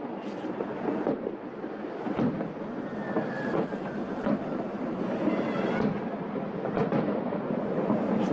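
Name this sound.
fireworks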